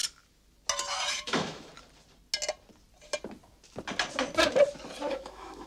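A spatula scrapes fried eggs from a frying pan onto china plates: a scrape about a second in, then scattered clinks and knocks of pan and plates, busiest around four to five seconds in.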